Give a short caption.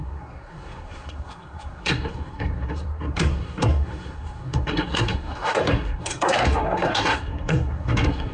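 Seatbelt height adjuster and plastic door-pillar trim being worked by hand: an uneven run of clicks and knocks with stretches of plastic scraping and rattling.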